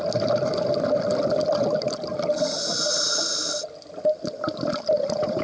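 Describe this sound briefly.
Scuba breathing heard underwater through a regulator.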